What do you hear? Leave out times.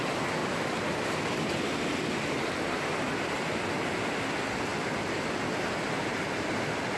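The Tiber's fast, churning white water rushing against a stone embankment: a steady rushing noise.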